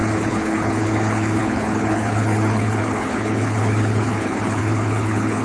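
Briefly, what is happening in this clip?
OXBO self-propelled green bean harvester running steadily while picking: a constant low engine hum with a few steady higher tones over the noise of the machinery.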